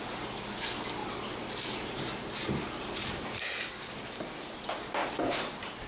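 Kitchen prep handling noises: scattered clicks and knocks as broccoli and a kitchen knife are handled on a countertop. There is a sharp click about three and a half seconds in and a heavier knock near the end.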